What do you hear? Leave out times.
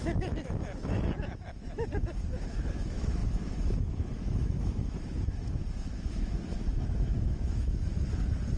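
Wind buffeting the microphone of a camera on a Hobie 20 catamaran sailing fast, with water rushing along the hulls.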